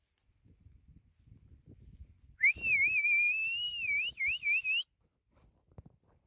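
A person whistling one wavering call of about two seconds, starting about two and a half seconds in, with a few quick dips in pitch near its end. Faint low rustling and footfalls in grass come before and after it.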